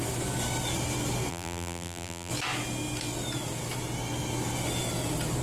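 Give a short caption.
Power-wheelchair drive motors running under joystick control: a steady low hum with faint whines that rise and fall in pitch as the speed changes.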